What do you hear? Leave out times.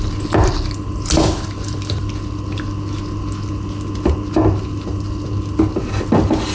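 Gloved hands rubbing olive oil and seasoning into a raw chicken breast in a stainless steel bowl: wet squishing, with scattered short knocks and clinks of the metal bowl. A steady low hum runs underneath.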